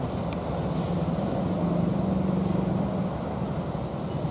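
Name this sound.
boat engine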